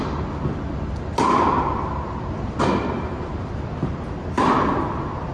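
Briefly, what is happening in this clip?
Tennis rally.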